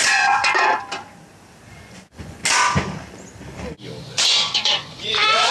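Air rifle shots at metal beer cans: sharp cracks and clangs of pellets hitting the cans, some ringing briefly, about five hits in all across quick cuts. Laughter breaks out near the end.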